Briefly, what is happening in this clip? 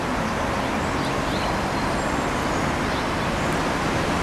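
Steady outdoor background hiss and hum.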